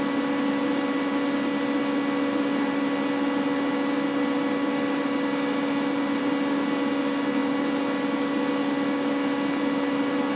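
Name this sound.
electrical hum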